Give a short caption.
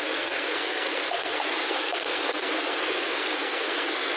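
Steady rain falling on the forest leaves: an even hiss with a few scattered drips.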